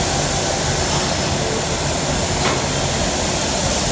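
Steady rushing machinery noise of a running injection-moulding shop floor, with a faint steady hum under it and a brief click a little past halfway.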